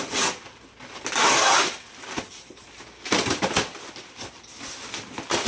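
Plastic shipping wrap and foam packing being torn and pulled apart by hand: several rustling tears, the longest and loudest about one and a half seconds in, with shorter ones about three and a half and five and a half seconds in.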